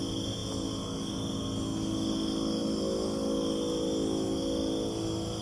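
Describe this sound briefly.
Night-time insects chirring in a steady, even, high-pitched chorus over a low steady hum.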